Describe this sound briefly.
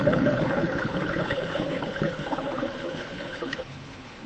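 Scuba regulator breathing heard underwater.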